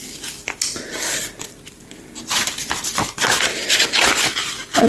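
Clear plastic binder pockets and paper banknotes rustling and crinkling as they are handled, in short scattered crackles that come thickest in the second half, with a louder handling noise at the very end.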